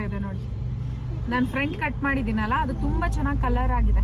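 A woman talking inside a car, over the car's low cabin rumble, which grows louder near the end.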